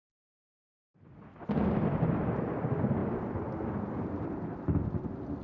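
Heavy rain with a deep rumble of thunder, fading in about a second in and quickly becoming loud and steady. A sharp click near the end.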